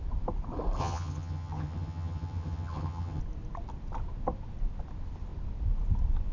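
Water lapping against a fishing kayak's hull, with a low wind rumble on the microphone, scattered light ticks, and two short rushing bursts about a second in and near the end.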